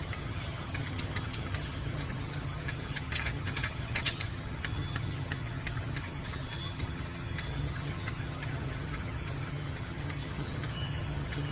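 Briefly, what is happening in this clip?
Steady low rumble of a running vehicle engine.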